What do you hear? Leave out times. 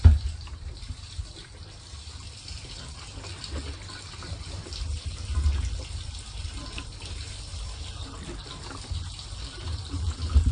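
Fuel pouring from a VP Racing utility jug through its spout hose into a car's fuel tank: a steady liquid rush, with a few low thumps.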